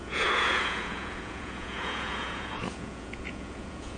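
A long breathy exhale, like a tired sigh, then a quick intake of breath near the end, over a steady low electrical hum.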